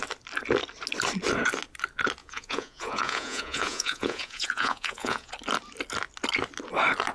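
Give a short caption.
Close-miked chewing and crunching of firm abalone flesh, one short crunch after another in an irregular rhythm.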